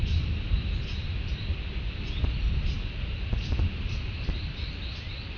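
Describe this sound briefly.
Tropical forest ambience.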